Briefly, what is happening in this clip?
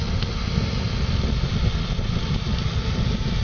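Steady low wind rumble on the microphone of a moving bicycle, mixed with tyre noise on asphalt.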